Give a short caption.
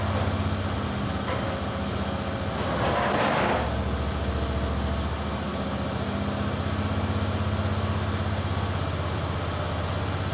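EZ Boardwalk 40 sawmill's engine running steadily, not cutting.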